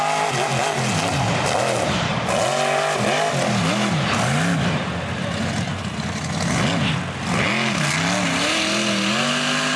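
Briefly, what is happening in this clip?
Mega truck's engine revving hard and falling back again and again as the truck is driven through an obstacle course, its pitch sweeping up and down with each burst of throttle.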